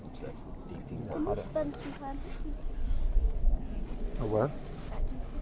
neoscenes: at the top of Greys
Colorado, USA, 11 September 2011, ~14:00